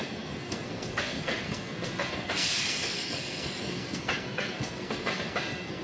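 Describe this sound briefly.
Passenger coaches of a departing China Railway train rolling past at low speed. Their steel wheels click repeatedly over rail joints and points above a steady rumble.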